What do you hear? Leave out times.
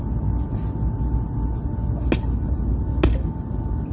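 A rock knocking against a coconut's shell: about seven sharp knocks.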